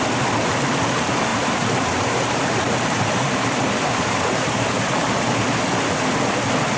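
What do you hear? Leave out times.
Running stream water rushing in an even, unbroken flow.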